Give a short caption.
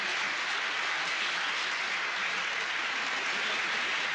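Audience applause.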